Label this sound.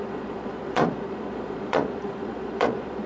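touchscreen tap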